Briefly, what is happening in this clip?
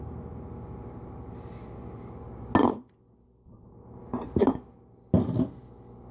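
Kitchen prep handling.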